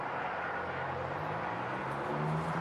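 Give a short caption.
A steady engine drone over outdoor street noise.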